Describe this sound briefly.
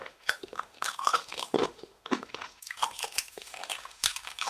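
Close-miked eating sounds: chewing with wet smacks, crunches and clicks as spicy instant noodles are eaten, with a few short pauses between mouthfuls.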